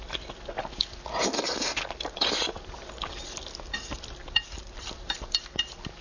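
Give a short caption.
Close-miked eating sounds of black bean sauce noodles (zhajiangmian).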